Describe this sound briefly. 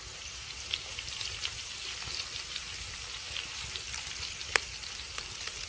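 Potato pieces frying in hot fat in a cast-iron pan.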